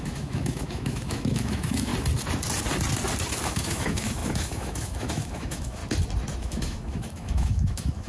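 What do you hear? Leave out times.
Horse's hoofbeats on the sand footing of a riding arena as the horse is ridden at a working gait, a run of soft, uneven low thuds.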